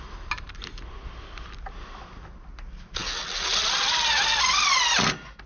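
Cordless drill-driver driving a screw: the motor runs for about two seconds with a whine that wavers in pitch as the screw bites, then gives one short second burst near the end.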